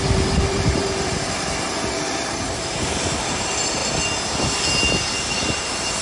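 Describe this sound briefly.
Airport ramp noise.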